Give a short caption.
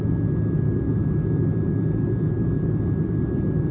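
Steady in-flight cabin noise of a Boeing 757-200 heard from inside the main cabin: a deep, even rush of engine and airflow noise with a thin steady high tone above it.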